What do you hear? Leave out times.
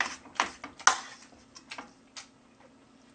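Eating sounds.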